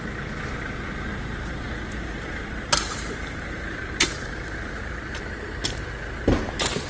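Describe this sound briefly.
A truck engine running steadily.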